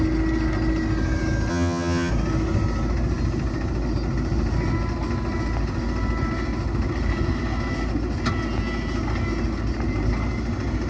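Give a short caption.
Diesel engine of a JCB backhoe loader running steadily while digging and loading soil, with a few short knocks.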